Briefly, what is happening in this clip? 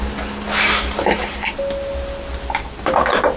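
Hot water poured from a stainless steel kettle into a rubber hot water bottle, with scattered clinks and splashes.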